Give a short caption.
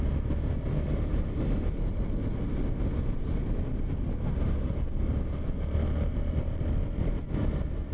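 Yamaha R15 V3's 155 cc single-cylinder engine running at steady cruising speed in sixth gear, under a loud, steady rumble of wind on the microphone.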